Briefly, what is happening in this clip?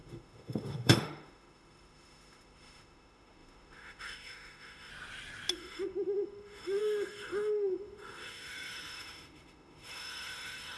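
A sharp knock.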